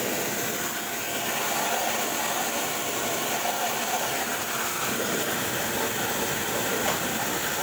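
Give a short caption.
Pressure washer running.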